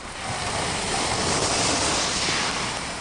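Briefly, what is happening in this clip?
Skis hissing and scraping over packed snow as a skier passes close by.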